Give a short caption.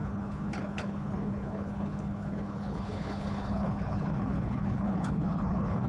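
A steady low hum over a background of noise, with a few faint clicks.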